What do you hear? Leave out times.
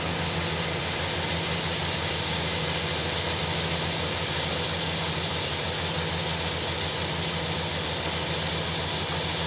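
Sawmill machinery running steadily with a low hum.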